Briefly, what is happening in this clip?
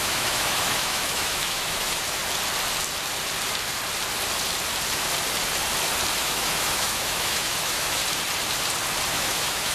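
Torrential typhoon rain pouring down onto wet paving: a dense, steady hiss of rain.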